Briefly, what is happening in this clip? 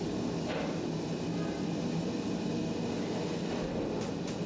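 Elevator car running, heard from inside the car.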